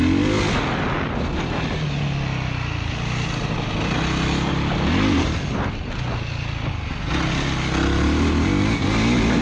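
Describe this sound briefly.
Yamaha YFZ450 quad's single-cylinder four-stroke engine being ridden hard, revving up and falling back again and again as the rider opens and closes the throttle, with short dips off the throttle between runs.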